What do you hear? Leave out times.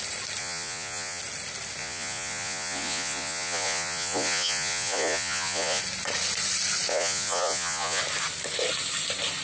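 Crab masala frying in a metal kadai over a wood fire, sizzling steadily.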